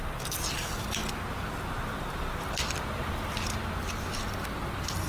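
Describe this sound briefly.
Blue painter's masking tape being torn off and pressed by hand onto the vise body to mask it for paint: faint scratchy tearing rasps and a few sharp clicks over a low shop hum.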